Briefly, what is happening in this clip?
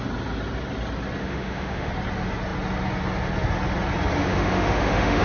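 Heavy diesel engines of lined-up trucks and a tractor running at idle.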